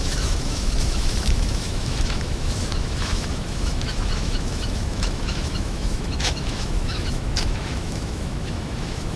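Geese calling in the distance: short, scattered honks throughout, over a steady low rumble of wind on the microphone.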